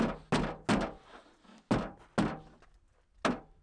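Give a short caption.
A plastic liftgate trim panel being pressed and thumped home by hand, its retaining clips popping into the liftgate.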